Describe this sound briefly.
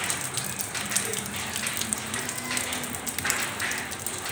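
Steady rain falling on wet hard ground, drops splashing into a shallow puddle.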